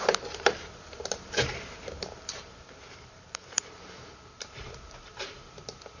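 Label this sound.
laptop touchpad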